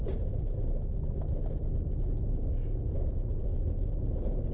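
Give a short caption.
Chevy Colorado ZR2 pickup driving up a dirt trail, heard from inside the cab: a steady low rumble of engine and tyres on gravel, with scattered small clicks and knocks.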